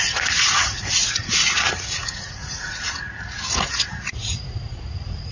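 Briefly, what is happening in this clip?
Dry leaf litter rustling and crackling as monkeys move over the forest floor, with several sharp snaps.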